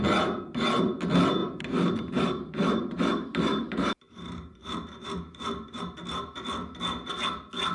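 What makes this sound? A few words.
metal file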